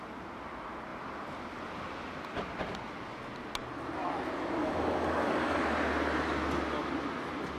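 Steady outdoor noise with a few sharp clicks, then a vehicle passing by: its noise and low engine hum swell from about halfway through and fade near the end.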